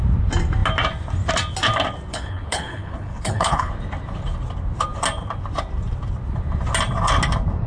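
Irregular metallic clicks and clinks as a bolt is threaded and snugged up into a steel Steeda jacking rail, over a steady low rumble. The sound cuts off abruptly near the end.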